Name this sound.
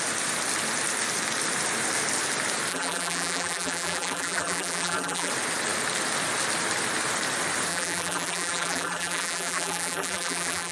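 rain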